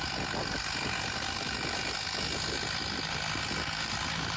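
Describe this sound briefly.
John Deere 5075E tractor's diesel engine running steadily under load while pulling a disc harrow.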